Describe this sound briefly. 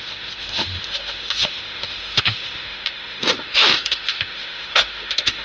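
Bubble wrap and plastic packaging crinkling and rustling as it is handled, in irregular bursts of crackles.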